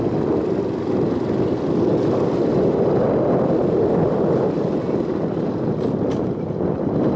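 A vehicle travelling along a rough dirt road: a steady, unpitched running noise, with a few light knocks around the middle and near the end.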